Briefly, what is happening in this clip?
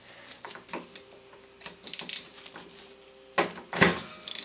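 A 12 mm wrench working the positive motor terminal nut off a starter solenoid.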